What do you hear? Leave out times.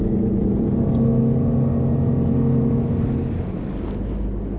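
A few scattered knocks and clatters.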